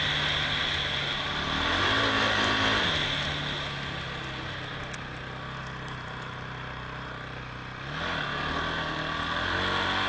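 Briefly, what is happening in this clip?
Honda TRX450R ATV's single-cylinder four-stroke engine running under way.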